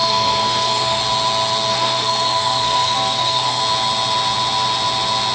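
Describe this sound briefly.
CNC engraving machine's spindle motor spinning at speed with a steady high-pitched whine: several constant tones over a hiss.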